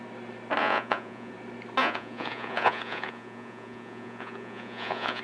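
Steady low electrical hum of a home voice recording, with several short rustles about one to two seconds apart.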